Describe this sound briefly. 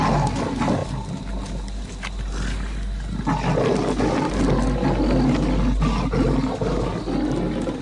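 Big cats growling and snarling in a fight: a cornered mother leopard under attack.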